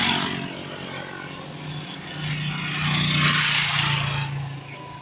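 A motor vehicle passing on the road, an engine hum under road noise: it starts suddenly, swells about three to four seconds in, then fades.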